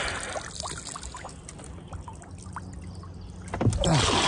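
Lake water pouring and dripping off a fish stringer of crappie lifted out of the water, with a louder splash near the end.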